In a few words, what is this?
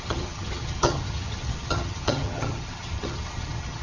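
frying garlic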